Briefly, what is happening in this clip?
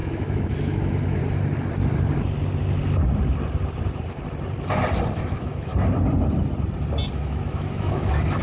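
Heavy diesel engines of a bus and a box truck running at low speed as they drive off a ferry, with several sharp clanks and thuds scattered through.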